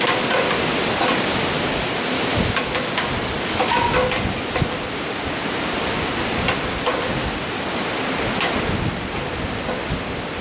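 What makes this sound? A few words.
angle grinder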